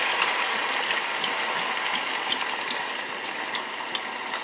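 Red wine poured into a hot roaster over seared wild boar and browned root vegetables, deglazing it: a steady sizzle with scattered crackling pops that slowly dies down.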